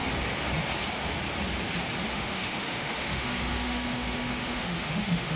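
Steady rain falling on a garden: an even hiss with faint scattered ticks of single drops.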